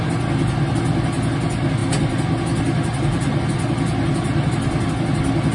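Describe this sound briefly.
Whirlpool washing machine running mid-cycle on a load of towels and dish rags: a steady motor hum.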